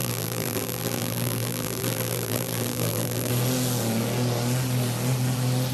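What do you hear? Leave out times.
Heavily tuned pulling tractor's engine with a large HX80 turbocharger running flat out under load.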